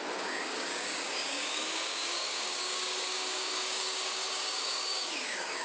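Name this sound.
power saw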